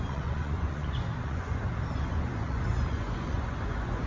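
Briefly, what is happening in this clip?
Outdoor background ambience: a steady low hum and rumble, with a few faint high bird chirps now and then.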